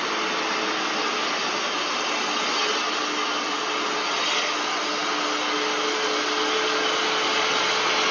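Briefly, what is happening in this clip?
Diesel engine of a loaded light truck pulling along a hill road, a steady noisy drone heard from a distance.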